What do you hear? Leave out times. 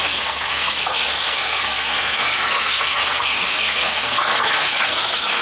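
CNC plasma cutter's torch cutting through sheet metal: a steady hiss of the arc and its air, with a short crackle now and then.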